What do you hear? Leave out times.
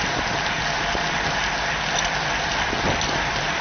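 Steady rushing road and wind noise of a road bicycle rolling at speed in a group ride, heard from a camera mounted low on the bike, with scattered clicks and rattles.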